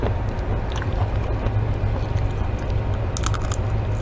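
A person chewing food close to the microphone, with a quick cluster of small mouth clicks about three and a half seconds in, over a faint steady low hum.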